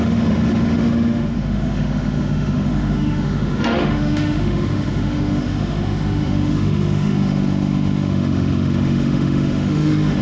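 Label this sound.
car engine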